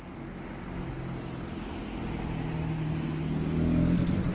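A motor vehicle's engine running at a steady pitch, growing louder as it draws near and peaking near the end.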